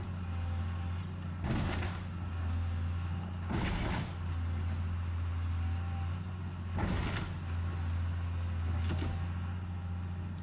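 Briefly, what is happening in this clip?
Caterpillar tracked excavator's diesel engine running steadily under load as its bucket tears into a wooden barn, with repeated sharp cracks and crashes of breaking timber.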